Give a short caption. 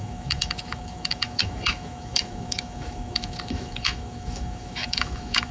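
Small screwdriver working at the battery-cover screw of a plastic infrared thermometer, with the tool and the carabiner clip being handled.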